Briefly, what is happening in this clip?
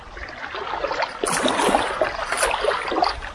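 Small waves lapping against shoreline rocks at the water's edge.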